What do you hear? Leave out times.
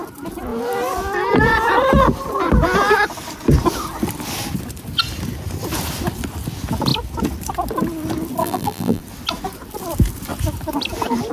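A flock of chickens clucking and calling.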